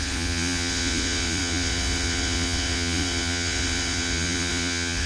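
Cordless drill running at a steady speed in a handheld drill-press guide, boring a countersink into MDF; the bit cuts slowly. The drill stops abruptly near the end.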